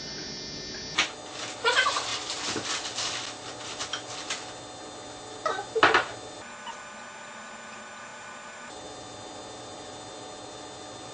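Spoon clinking and scraping in a mixing bowl during stirring, with scattered knocks and rustles over the first half, then only a steady electrical hum.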